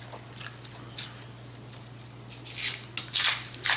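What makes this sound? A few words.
coin wrapper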